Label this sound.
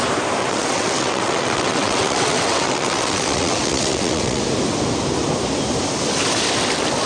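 surf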